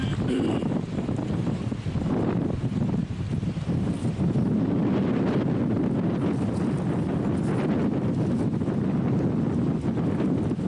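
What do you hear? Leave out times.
Wind buffeting the microphone outdoors: a loud, steady low rumble that runs through the whole stretch with only small dips.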